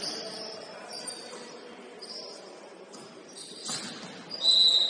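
Basketball game on an indoor court: sneakers squeaking and a ball bouncing, with a sharp thud about three and a half seconds in and a steady high-pitched squeal about four and a half seconds in.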